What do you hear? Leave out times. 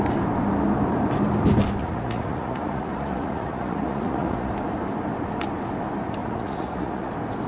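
Steady in-cabin road noise and engine hum from the Mercedes-AMG GLB 35's 2.0-litre turbocharged four-cylinder at cruising speed.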